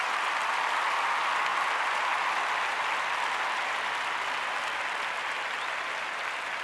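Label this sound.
applause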